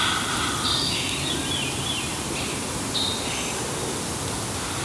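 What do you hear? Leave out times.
Long breaths blown into a smouldering tinder bundle to coax a bow-drill coal into flame.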